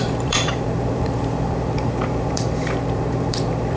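Metal spoon clinking against a small glass while scooping out curds: two sharp clicks in the first half second, then a couple of faint ticks over quiet room tone.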